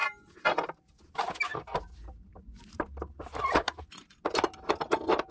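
Aluminum tubing being handled and clamped on a miter saw: a series of irregular metal clinks and knocks, the first one ringing briefly.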